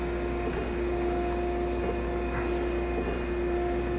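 Okamoto ACC-1632DX hydraulic surface grinder running with its table traversing: a steady machine hum with a constant low drone and a steady mid-pitched tone.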